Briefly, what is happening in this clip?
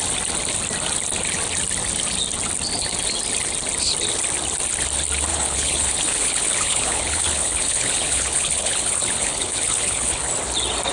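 Steady trickle of running water, with a few faint high chirps.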